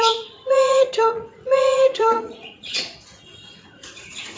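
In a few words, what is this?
cockatiel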